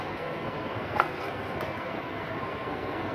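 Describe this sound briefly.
A cardboard phone box and its inner tray being handled by hand: scattered light taps and rustles.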